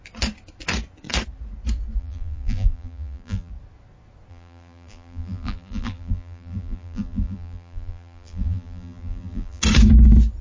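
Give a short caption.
Craft handling on a tabletop.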